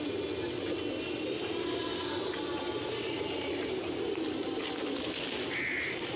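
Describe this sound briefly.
A flock of pigeons cooing steadily and continuously, with three short, higher-pitched calls cutting through.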